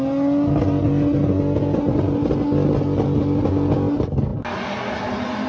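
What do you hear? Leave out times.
Infiniti G37's V6 running through an aftermarket exhaust.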